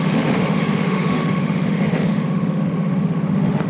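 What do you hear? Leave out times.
Inside a KiHa 47 diesel railcar under way.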